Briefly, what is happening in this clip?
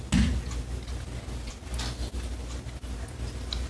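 Small hard toys clacking.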